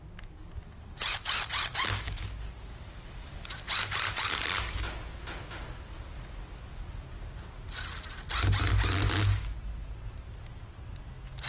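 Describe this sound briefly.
Cordless drill-driver running screws into the plastic casing of a pressure-washer trigger gun, one screw at a time. It runs in five short bursts.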